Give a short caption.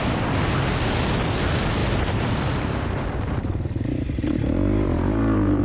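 Motocross dirt bike engine under throttle, revving up and dropping back several times as the rider shifts and rolls off.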